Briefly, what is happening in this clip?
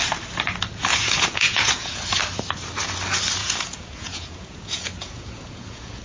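Pages of a handmade junk journal turned by hand: crinkled, aged paper pages rustling and crackling in several bouts, with quiet pauses between.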